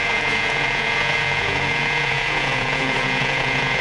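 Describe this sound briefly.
BMW S1000RR's inline-four engine running flat out at a steady speed near the bike's top speed, with wind rush.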